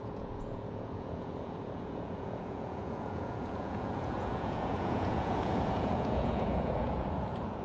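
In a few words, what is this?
siren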